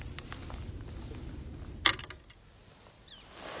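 Fishing reel being cranked to reel in a second trolling line, its gears running steadily for about two seconds.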